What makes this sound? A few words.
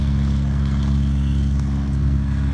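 propeller airplane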